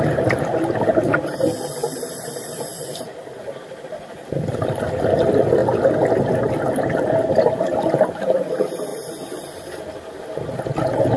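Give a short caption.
Scuba diver breathing through a regulator, recorded underwater inside a camera housing.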